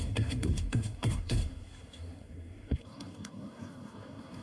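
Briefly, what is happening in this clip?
Ragi (finger millet) dough worked by hand in a steel bowl: a quick run of soft knocks and slaps as the fist presses the dough against the bowl.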